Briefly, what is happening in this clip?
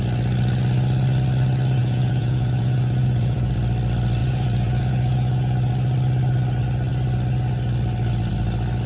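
International 544 tractor's engine running steadily while tilling the garden, slowly fading as the tractor works away across the field.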